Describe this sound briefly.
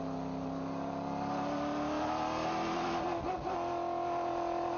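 Race car engine heard from inside the cockpit under hard running on track.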